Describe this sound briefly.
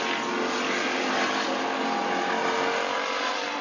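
Several dirt-track street stock race cars' V8 engines running hard around the oval, a loud steady blend of engine noise from the cars on track.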